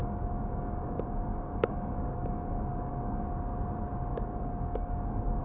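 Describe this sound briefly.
Steady road and engine noise of a car driving, heard inside its cabin, with scattered light ticks and clicks.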